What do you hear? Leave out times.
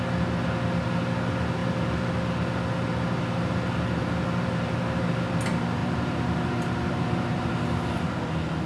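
Microwave oven running with a steady hum.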